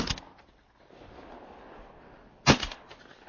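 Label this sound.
shotgun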